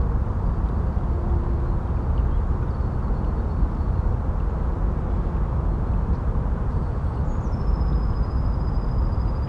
langenfeld, further moor, kleine gewässer
das rauschen der naheliegenden autobahn
feines plätschern kleiner gewässer im moor
am frühen abend
soundmap nrw/ sound in public spaces - social ambiences - in & outdoor nearfield recordings